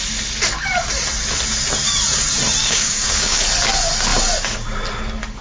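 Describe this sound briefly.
Air being blown through the valve into an inflatable vinyl hand.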